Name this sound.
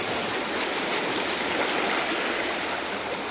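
waves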